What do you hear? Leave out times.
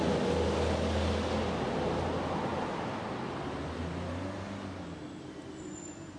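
Road traffic passing.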